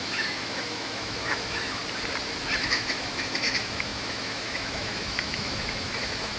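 Canada goose goslings peeping: short, high-pitched calls, scattered at first and then in quick clusters in the middle, over a faint steady hiss.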